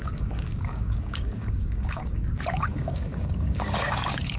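Small river waves lapping and trickling against shoreline rocks, with a fuller wash of water about four seconds in, over a steady low rumble.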